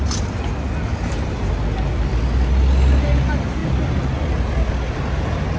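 Road traffic passing close by: a low vehicle rumble that swells about halfway through, over a crowd's faint chatter.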